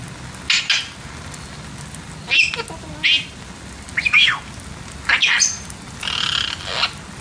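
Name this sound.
parrot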